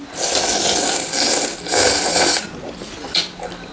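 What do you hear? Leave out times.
A person slurping spicy soup noodles.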